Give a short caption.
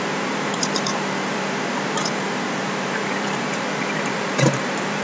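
Scattered computer keyboard keystrokes and mouse clicks, one or two at a time at uneven gaps, over a steady background hiss and low hum.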